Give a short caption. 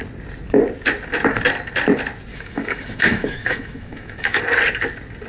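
Manual typewriter keys clacking in a film scene playing on a computer.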